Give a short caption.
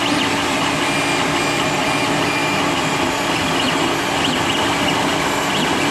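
Creality Ender 3 3D printer running a print: cooling fans humming steadily while the stepper motors give short, high chirps as the print head moves.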